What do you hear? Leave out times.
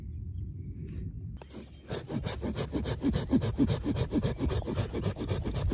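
A hand pruning saw cutting through the woody taproot of a chòi mòi (Antidesma) stump.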